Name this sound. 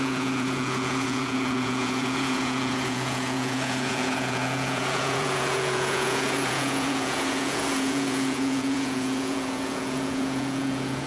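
sprayer engine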